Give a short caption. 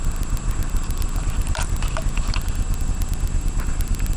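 Motorcycle engine running steadily as the bike rides along, a deep rumble with an even pulse.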